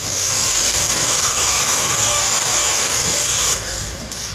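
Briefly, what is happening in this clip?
Three-stage PCP hand pump being stroked to fill a tank with air.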